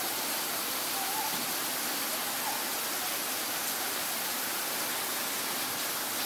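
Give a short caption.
Steady rush of fast-flowing floodwater from a river in spate, an even, unbroken noise throughout.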